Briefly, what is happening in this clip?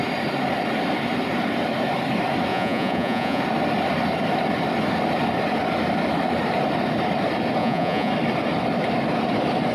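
Class 47 diesel locomotive, with its Sulzer V12 engine, running steadily as it approaches and draws alongside on a passenger train.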